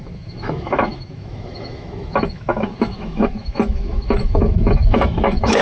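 Irregular metallic clicks and knocks as the fuel injection pump is worked and slid off its mounting on a diesel engine by hand, with a louder knock near the end.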